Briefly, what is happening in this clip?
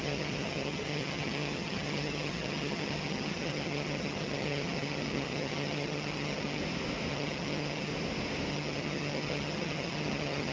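Steady low engine rumble under a constant rushing wash of water and wind, from vessels under way on the river.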